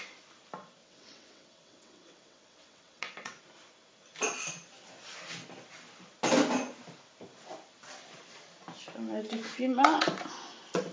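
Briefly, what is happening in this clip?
A plastic spatula scraping and knocking against a plastic food-processor bowl and the rim of a saucepan while thick blended chili paste is emptied into the pan.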